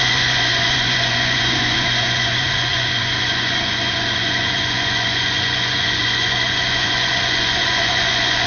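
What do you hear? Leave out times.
Formula Ford race car's engine running loud and steady under way, heard from the open cockpit.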